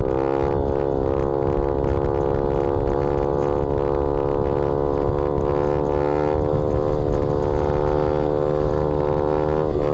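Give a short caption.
Honda Z50R pit bike's single-cylinder four-stroke engine, fitted with a big-bore kit, running under way at steady revs. The pitch holds nearly constant, with small rises and dips as the throttle shifts.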